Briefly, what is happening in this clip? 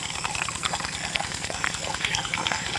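Water pouring from a pipe and splashing over a small plastic toy tractor as it is rinsed, over a steady low hum.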